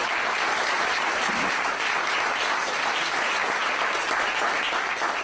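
Audience applauding: many hands clapping in a dense, even patter.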